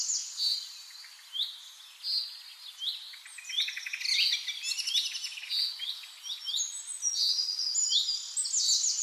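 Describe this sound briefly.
Songbirds singing.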